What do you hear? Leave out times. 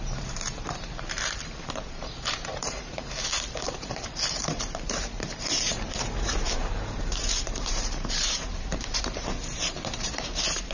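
Printed plastic wrapper being torn open and peeled off a cardboard box of chocolates.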